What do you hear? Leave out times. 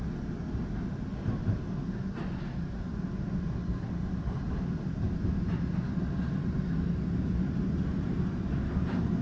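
Düwag GT8S articulated tram in motion, heard from inside the passenger car: a steady low rumble of wheels on rails and running gear, with occasional faint clicks.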